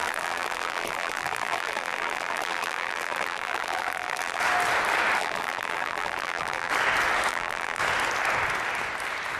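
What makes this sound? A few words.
audience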